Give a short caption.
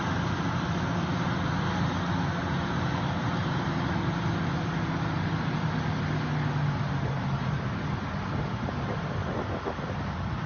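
Larue D97 single-stage snow blowers on Caterpillar wheel loaders working flat out, a loud, steady diesel drone with the rush of snow being thrown.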